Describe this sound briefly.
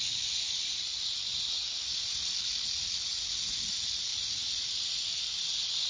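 Snakes hissing continuously in long overlapping hisses.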